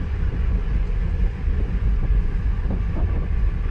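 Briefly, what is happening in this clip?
A boat's engine running under way with a heavy low rumble and wind buffeting the microphone.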